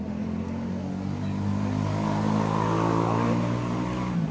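A motor vehicle passing by: its engine hum grows louder to a peak about three seconds in, then fades with a slight drop in pitch.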